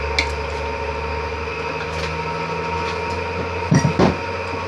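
Two quick knocks close together about four seconds in, plastic kitchenware being set down on the countertop, over a steady low hum.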